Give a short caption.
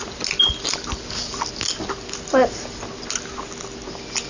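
Close-miked eating sounds: chewing and biting with scattered small crisp clicks and crunches.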